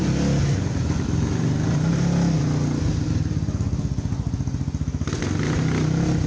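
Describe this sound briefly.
Honda CBX 250 Twister's single-cylinder four-stroke engine, bored out to 288cc, running steadily at low revs through a loud aftermarket exhaust.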